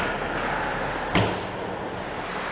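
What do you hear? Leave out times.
Ice hockey game sounds in a rink.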